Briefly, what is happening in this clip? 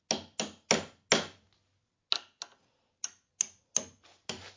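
Hammer blows on a wooden gate as its metal hinge straps are fixed on.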